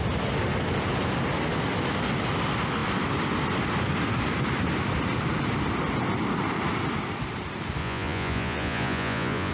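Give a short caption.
Ocean surf.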